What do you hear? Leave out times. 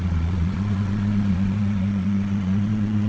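Sports car engines idling in slow traffic.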